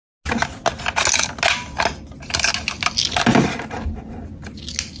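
Hard plastic clicks and taps as fingers with long nails handle a small plastic capsule toy and a tiny plastic miniature: about a dozen irregular sharp clicks, the loudest a little under two seconds in and again around three and a half seconds.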